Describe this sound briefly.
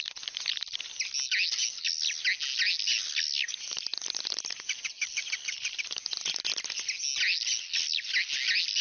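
Dense, continuous twittering of many swiftlets: a swiftlet lure call recording, played to draw swiftlets to nest in a swiftlet house.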